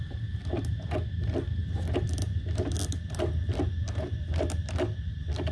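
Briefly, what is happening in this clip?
RC truck's electric motor and two-speed gearbox drivetrain running: a steady faint whine over a low hum.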